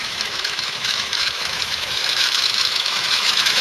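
16 mm scale garden railway train running along the track: a steady rattling noise.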